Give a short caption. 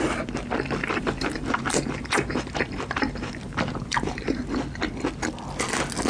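Close-miked crunching and chewing of battered, deep-fried giant chili peppers, the crisp batter cracking with each bite. Several louder crunchy bites stand out between steadier chewing.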